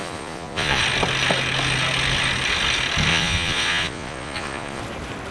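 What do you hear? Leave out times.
Steady rush of sea and wind noise aboard a sailing boat.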